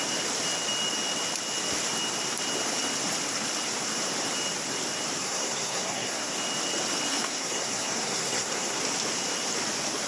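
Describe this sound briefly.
Mountain stream rushing steadily over rocks, with a thin steady high tone that comes and goes.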